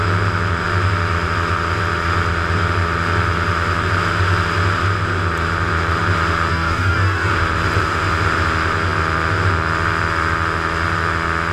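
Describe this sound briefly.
Motorcycle engine running steadily at cruising speed, with wind and tyre noise from a wet road.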